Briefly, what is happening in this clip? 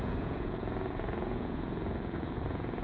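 Steady rumbling city street noise from road traffic.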